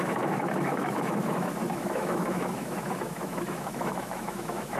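Horse-drawn carriage rolling over a gravel drive: its wheels crunching the gravel in a steady crackling rumble, which gets louder about four and a half seconds in.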